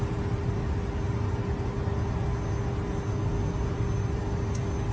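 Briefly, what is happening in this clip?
Steady low rumble of road and wind noise recorded from a vehicle driving along a highway, with a steady hum running through it.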